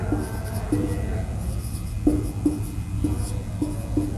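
Whiteboard marker writing on a whiteboard: faint, short, irregular strokes and taps as the letters are drawn.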